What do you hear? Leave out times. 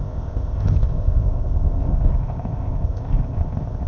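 Steady low road-and-engine rumble of a moving car picked up by a dashcam, with a few single sharp knocks.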